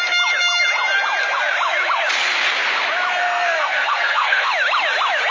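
A horn holds one steady tone, then a siren takes over about a second in, sweeping rapidly up and down in pitch several times a second over steady street noise.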